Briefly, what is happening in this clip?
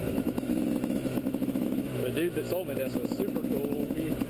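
2012 KTM 250 XCW's 250 cc two-stroke single running under load as the bike is ridden over grass.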